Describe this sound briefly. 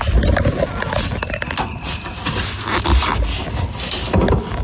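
Handling noises on a Scag Patriot zero-turn mower: irregular clicks, knocks and scraping as the seat is tipped up and a hand works in beside the engine.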